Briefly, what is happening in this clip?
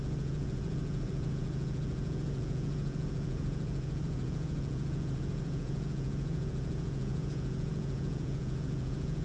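Helicopter running steadily: a constant engine and rotor drone with an unchanging low hum.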